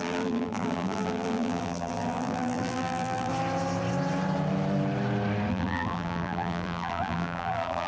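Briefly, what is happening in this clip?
Rear-wheel-drive BMW saloons drifting: engines revving up and down through gear changes, with long tyre squeals as the rear tyres spin and slide sideways.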